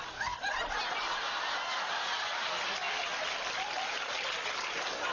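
Studio audience laughing and applauding. A low steady buzz comes in near the end.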